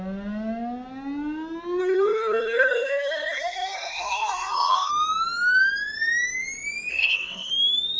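A single tone with several overtones, rising steadily and smoothly in pitch from low to high, played through the Chelco STR-550 boombox's speakers: a frequency-sweep test tone.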